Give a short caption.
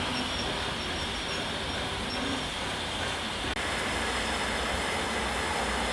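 Peppercorn A1 Pacific steam locomotive 60163 Tornado standing with its train, steam hissing steadily.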